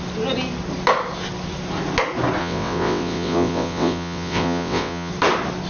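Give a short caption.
Chinese cleaver chopping through raw chicken into a round wooden chopping block. There are about six sharp, uneven chops, with lighter knocks and cuts between them.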